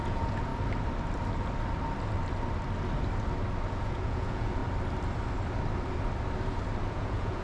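Fast-flowing river water rushing steadily over rocks and riffles, close to the water's surface.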